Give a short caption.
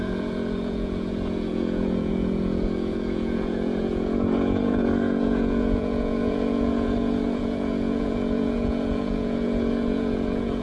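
Yamaha WR250R's 250 cc single-cylinder four-stroke engine running as the bike is ridden.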